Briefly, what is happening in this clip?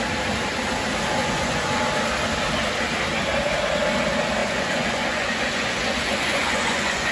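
Model freight trains running on the layout's track: a steady rumble of wheels and motors.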